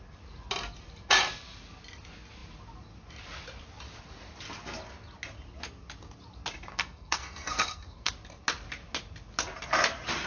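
Steel kitchen utensils clinking and knocking: a ladle in a pan, and steel bowls and tumblers set down on a steel plate. There is one sharp knock about a second in, and a quick run of clinks over the last few seconds.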